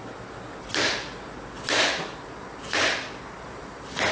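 Chef's knife slicing a cucumber into rounds on a plastic cutting board: four sharp chops, about one a second, as the blade goes through and strikes the board.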